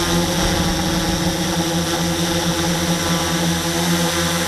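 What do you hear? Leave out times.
Electric motors and propellers of a radio-controlled model aircraft, heard from its onboard camera: a steady multi-tone buzz that holds an even pitch.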